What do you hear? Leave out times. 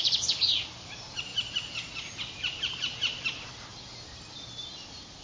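Small birds chirping and singing in quick high trills.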